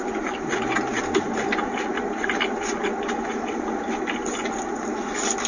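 A man chewing a mouthful of mac and cheese and brisket, with many small, irregular wet mouth clicks, over the steady hum of a car cabin.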